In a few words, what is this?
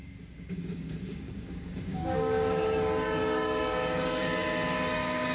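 freight train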